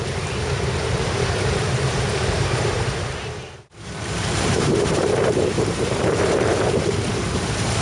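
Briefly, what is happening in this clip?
Wind buffeting the microphone over rushing water from a boat under way.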